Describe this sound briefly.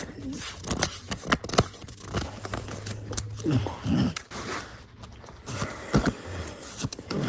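Pokémon trading cards being flipped through by hand, each card slid off the stack and tucked behind the others: an irregular run of sharp card snaps and scraping rustles.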